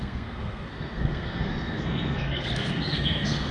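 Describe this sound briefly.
Outdoor ambience: a steady low rumble with a few faint bird chirps and occasional light clicks.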